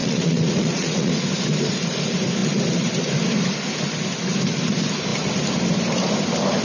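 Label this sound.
thunder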